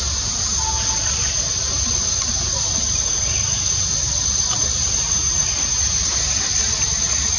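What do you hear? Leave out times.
Insects shrilling outdoors in a steady high-pitched drone.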